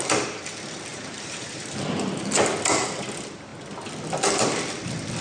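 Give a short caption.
Bicycle chain and derailleur working on a trike's rear multi-speed freewheel cluster as the drivetrain is turned. It rattles steadily.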